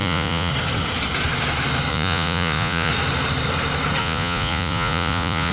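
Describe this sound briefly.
Crawler bulldozer's diesel engine running steadily, with a low hum.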